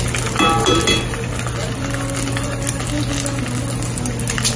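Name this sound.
frying egg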